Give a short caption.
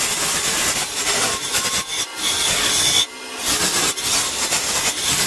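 Hand-held turning tools cutting the outside of a spinning segmented pear-wood vase on a lathe: a continual scraping hiss of shavings peeling off, surging and easing as the tool is worked along.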